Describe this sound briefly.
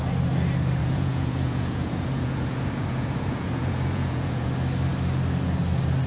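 Boat's engine running steadily on board, a low, even drone.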